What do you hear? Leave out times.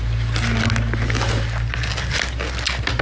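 Chewing of a dill pickle in chamoy, with the crinkle of its plastic pouch as it is handled: a string of sharp clicks and crackles at irregular intervals.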